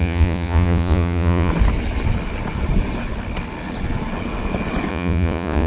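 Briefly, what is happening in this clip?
Mountain bike descending a rough trail.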